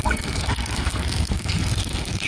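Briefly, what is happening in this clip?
Outdoor wilderness ambience: a few short bird chirps over a low steady rumble, with many small scattered ticks.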